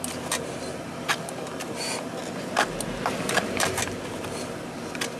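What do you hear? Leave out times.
Steel pliers clicking and leather lace scraping as the old lacing is pulled out of a Mizuno baseball glove's trap-eze web: irregular sharp clicks, sometimes two or three close together, over a faint steady hum.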